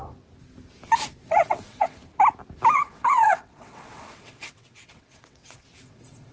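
Young miniature Schnauzer puppy whimpering: a short breathy sound, then a quick run of about six high, wavering squeaks over two seconds or so, fading to a few faint peeps near the end.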